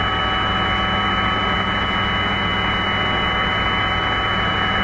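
Steady hiss and hum with a few thin, unchanging tones: the background noise of the Apollo 10 spacecraft's onboard cabin voice recording.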